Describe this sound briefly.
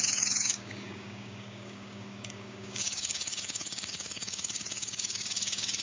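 Canned compressed air (air duster) blasting through its straw nozzle to spin a fidget spinner: three long hissing bursts.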